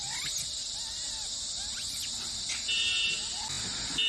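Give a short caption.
Steady high insect drone.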